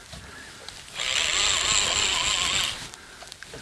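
Surfcasting reel being wound in, a whirring that comes in spells of under two seconds: one starting about a second in, another right at the end. It is a small fish being retrieved.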